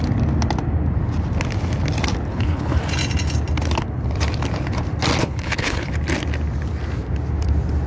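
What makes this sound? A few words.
kibble pouring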